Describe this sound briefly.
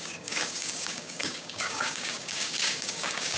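Thin plastic card sleeves and bags crinkling as trading cards are handled and shuffled.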